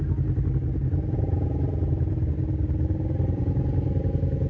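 An engine running steadily at an even speed, low-pitched with a fast, even pulse.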